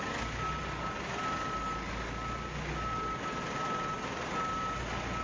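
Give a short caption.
A vehicle's reversing alarm beeping steadily over a heavy engine running.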